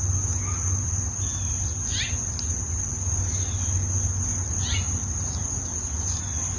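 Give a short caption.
Insects, such as crickets, trilling in one steady high-pitched drone.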